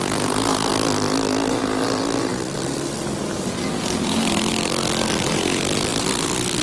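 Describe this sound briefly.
Several dirt-track racing go-kart engines running hard at racing speed, their pitch rising and falling as the karts lap the track.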